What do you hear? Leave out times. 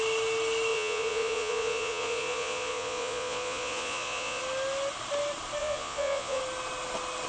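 Glider's audio variometer.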